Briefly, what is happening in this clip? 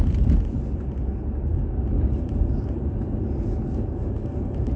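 A car driving, picked up by a dashboard camera inside the cabin: a steady low road and tyre rumble.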